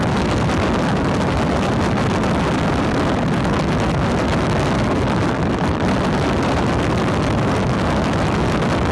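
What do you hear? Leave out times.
Wind rushing over the microphone on a moving motorcycle, with the bike's engine running steadily underneath.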